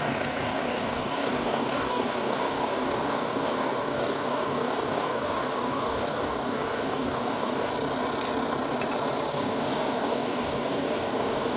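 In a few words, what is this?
pressure stove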